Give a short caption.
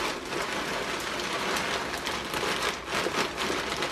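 Malt-O-Meal Tootie Fruities cereal rings poured steadily from a plastic bag into a clear plastic storage container: a continuous dense rattle of many small pieces landing on the plastic and on each other.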